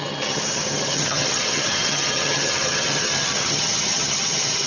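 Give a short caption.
Newen Contour-BB valve seat machine cutting an intake valve seat with a single-point fixed-turning tool.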